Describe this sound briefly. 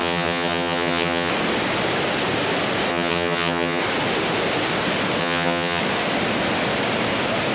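Waterfall pouring into a plunge pool: a steady, unbroken rush of falling water.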